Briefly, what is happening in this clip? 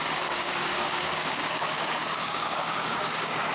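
Water cascading down an artificial rock waterfall of stacked boulders, a steady rushing and splashing.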